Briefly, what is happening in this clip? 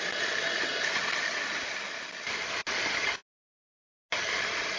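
Deckel G1L engraving machine running, its spindle driving a small end mill that cuts the pocket of a template plate: a steady whine with cutting noise.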